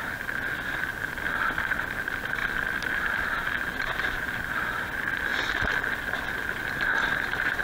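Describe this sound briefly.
Mountain bike rolling fast down a dirt singletrack: a steady high-pitched buzz from the moving bike, with knocks and rattles as it hits bumps.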